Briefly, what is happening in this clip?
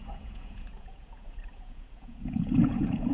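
A scuba diver breathing through an open-circuit regulator.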